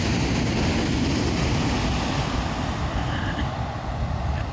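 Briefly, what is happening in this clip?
Ocean surf on a sandy beach.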